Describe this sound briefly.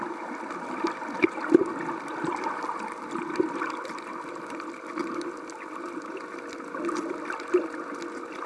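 Muffled underwater ambience on a coral reef: a steady watery hiss that swells and fades, scattered with sharp clicks and crackles.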